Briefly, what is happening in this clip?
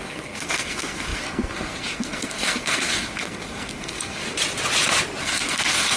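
Green maize ears in their husks rustling and crackling against a woven bamboo basket as it is tipped out.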